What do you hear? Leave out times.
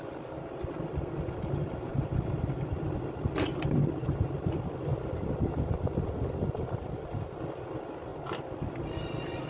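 Plastic housing parts of a disassembled electric chainsaw being handled and set down over a steady low background hum.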